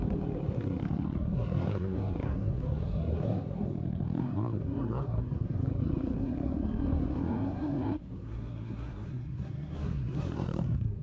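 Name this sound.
motorcycle engine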